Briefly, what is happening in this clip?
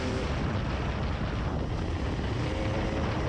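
Dirt bike engine running hard at speed, its pitch climbing and dropping back over and over as it shifts through the gears. Heavy wind rushes over the microphone throughout.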